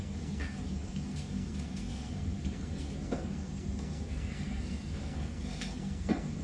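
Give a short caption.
Steady low room hum with a few light knocks and clicks.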